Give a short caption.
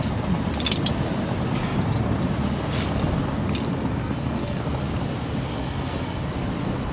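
Steady wind rushing over the microphone.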